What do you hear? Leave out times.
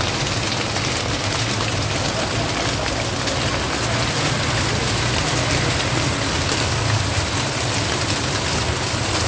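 Steady rainfall, an even hiss of rain on leaves and roofs, with a low rumble underneath.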